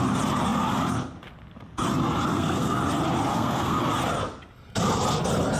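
Gas weed burner torch blasting its flame onto a wooden beehive box in three long bursts. It drops off briefly about half a second in and again near the end.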